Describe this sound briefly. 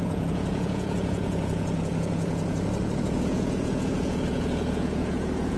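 2007 Mack AMI-370 E-Tech inline-six turbo diesel, out of the truck, running on a test stand.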